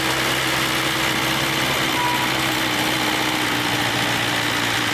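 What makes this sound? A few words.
motorcycle engine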